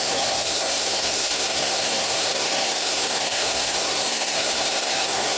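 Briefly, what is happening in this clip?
Pink handheld electric balloon pump running steadily, blowing air into an inflatable vinyl bear chair.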